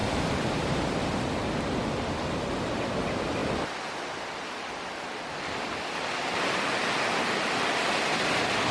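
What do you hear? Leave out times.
Ocean surf breaking and washing, with wind buffeting the microphone.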